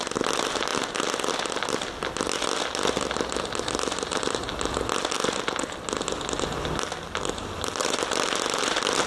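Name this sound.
firework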